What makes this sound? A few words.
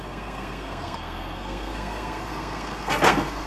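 backup alarm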